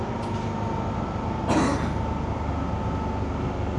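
Interior running noise of an MTR M-Train metro car under way: a steady low rumble with a thin, steady tone. A short, loud burst of noise cuts in once, just under two seconds in.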